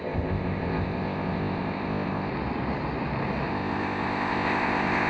Soundscapes > Urban
voice 14 14-11-2025 car
Car, CarInTampere, vehicle